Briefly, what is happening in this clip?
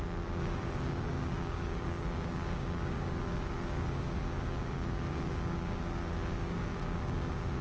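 Quicksilver Sport 2S ultralight aircraft's two-stroke engine and propeller running steadily at constant power, a loud even drone with no change in pitch.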